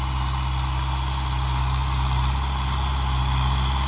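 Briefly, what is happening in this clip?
Kubota M6040 SU tractor's diesel engine running steadily under load as its blade pushes soil.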